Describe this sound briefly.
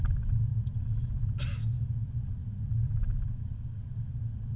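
Car driving at low speed, heard from inside the cabin: a steady low rumble of engine and road noise, with a few short clicks and knocks scattered through.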